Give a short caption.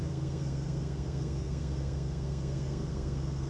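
Helicopter in flight heard from inside the cabin: a loud, steady drone with a deep, unchanging hum.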